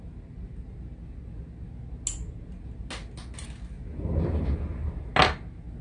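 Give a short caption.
Scattered sharp clicks and taps of a disassembled Assa Twin Exclusive mogul lock cylinder's metal parts being handled.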